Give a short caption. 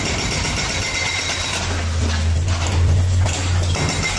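Yanmar mini excavator's diesel engine running under load, its low drone swelling and easing as the hydraulics work. Over it comes the crunch and crack of concrete breaking in the hydraulic crusher jaw.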